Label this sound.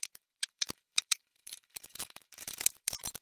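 balsa sheet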